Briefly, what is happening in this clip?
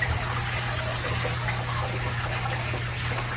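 Aquarium filter running: a steady trickle of water over a constant low hum.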